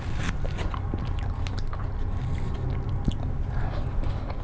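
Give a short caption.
Close-up chewing and biting of a small mousse cake that has been frozen and is a little hard, with many short sharp clicks from a metal spoon and fork on the plate.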